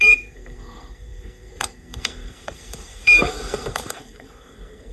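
Two short beeps about three seconds apart, with a few faint clicks between them.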